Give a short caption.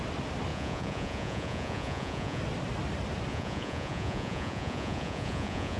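Krka River cascades spilling over travertine steps: a steady, full rush of falling water.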